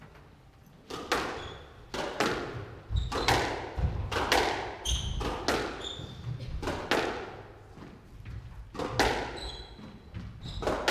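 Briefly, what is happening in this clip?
Squash rally.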